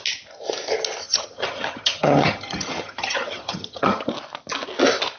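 Close-miked eating sounds: chewing and slurping mouthfuls of bibimbap, with spoons and chopsticks knocking and scraping in stainless steel bowls, one louder sound about two seconds in.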